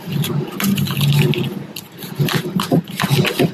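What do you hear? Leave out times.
Tightly wound twine being pulled off the core of a leather cricket ball: irregular short scratchy rasps and tearing sounds as the thread comes away.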